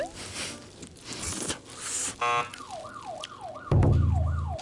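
Warning-light siren wailing in quick repeated falling sweeps, about three a second, after a short swooping whistle at the start. A loud low buzz comes in about four seconds in.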